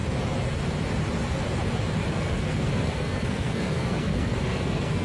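A large waterfall in full flood: a steady, loud rush of a heavy volume of water pouring over the falls.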